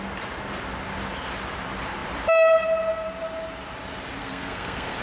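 TEM2 diesel shunting locomotive running under load with a steady rumble as it approaches. About two and a half seconds in it gives one short horn blast on a single note, which starts sharply and fades within about a second.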